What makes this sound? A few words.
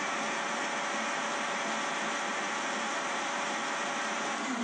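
electric motorbike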